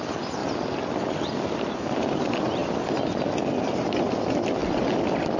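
Wheeled suitcase rolling and rattling along a tarmac lane, growing louder, with birds chirping over it.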